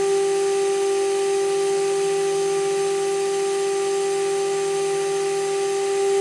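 2.2 kW water-cooled VFD spindle running unloaded at full speed, 24,000 rpm: a steady high whine with higher overtones. Near the end it is stopped and the whine falls quickly in pitch as it spins down.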